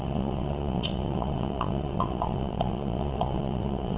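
Light clicking, about seven small clicks spread over two and a half seconds, over a steady low hum.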